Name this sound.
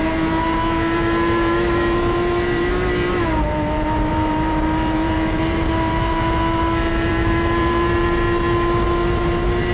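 race car engine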